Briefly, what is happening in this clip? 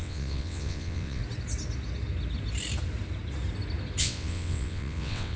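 Steady low rumble of wind on the microphone, with a few short clicks and bird chirps over it.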